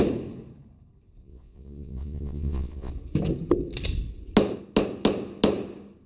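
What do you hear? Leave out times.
Dozens of gunshots fired in quick strings of two to four, with short pauses between strings.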